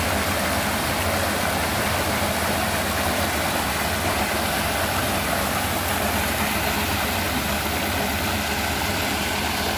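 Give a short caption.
Solar-powered paddlewheel aerator running steadily: its eight-blade paddlewheels churn and splash the pond water, over a faint steady hum from the brushless DC motor drive.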